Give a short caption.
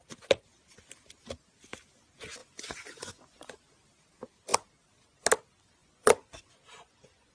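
Hands squishing, stretching and pressing slime: a run of sharp, irregular pops and crackles with short sticky tearing sounds between them.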